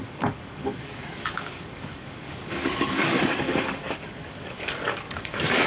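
Light handling noises from small objects being picked up and set down: a sharp click about half a second in, a few more light clicks, and soft rustling in the middle.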